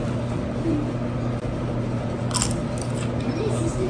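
A tortilla chip topped with chopped pickle relish crunching as it is bitten, with one sharp crunch about two and a half seconds in and a few fainter chewing crunches after. A steady low hum runs underneath.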